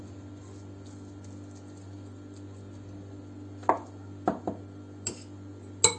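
Metal spoon on a glass bowl: a few scattered taps from about three and a half seconds in, then a quick run of ringing clinks near the end. A steady low hum runs underneath.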